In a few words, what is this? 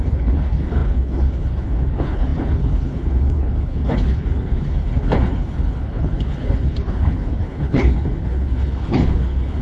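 train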